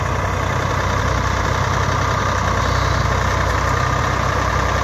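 Diesel engines of a Swaraj 744 FE and a Mahindra 265 DI tractor idling steadily.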